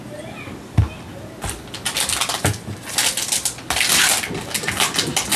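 Foil wrapper of a Panini Contenders football card pack being torn open and crinkled by hand: a run of sharp crackling rustles from about one and a half seconds in, loudest past the middle and again near the end. Before that there is a soft knock.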